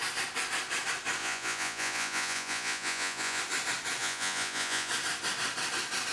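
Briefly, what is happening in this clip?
Southern Railway 2-8-0 steam locomotive #154 working hard, its exhaust chuffing in quick, even beats as it approaches and passes.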